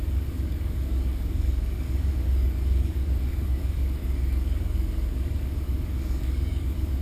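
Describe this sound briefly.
Car engine idling, heard from inside the stationary car: a steady low rumble that holds even throughout.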